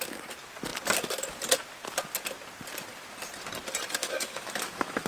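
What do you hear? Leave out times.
Footsteps crunching on snow and the rustle of a jacket and backpack.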